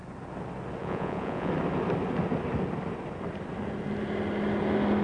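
An ambulance approaching along a road, its engine and road noise steadily growing louder. About four seconds in, a steady low hum joins the sound.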